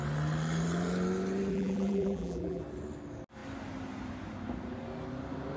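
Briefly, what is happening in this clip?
Cars accelerating past one after another.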